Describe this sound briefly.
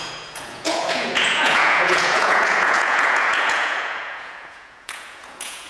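Celluloid-type table tennis ball clicking in quick knocks off bats and the table, in clusters as rallies start.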